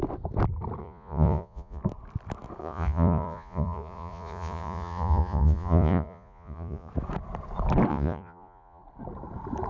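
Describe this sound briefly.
Water sloshing and gurgling around a waterproof action camera as it goes from the surface under the water. The sound is muffled, with irregular surges and crackles.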